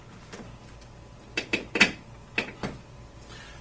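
About six short, sharp clicks and taps, the loudest about halfway through: hand tools and small metal and plastic parts knocking together as a lock nut is set on a hub-carrier bolt of a 1/5-scale RC buggy.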